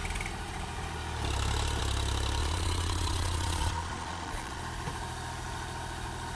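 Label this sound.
tractor engine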